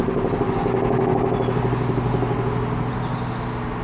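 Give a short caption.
Helicopter flying low overhead.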